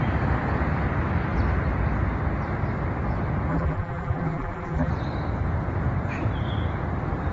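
Outdoor ambience: a steady low rumble of background noise with a few faint, brief bird chirps, the clearest a single high chirp near the end.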